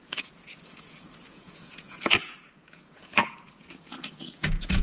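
Sharp knocks as an opened metal Spam can, held upside down, is smacked by hand to loosen the meat inside. There are four or so distinct knocks, the loudest about two seconds in, then a few softer knocks near the end.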